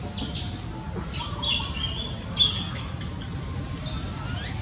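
Young long-tailed macaques giving short, high-pitched squealing calls, a quick run of them about a second in and another shortly after, over a steady low background rumble.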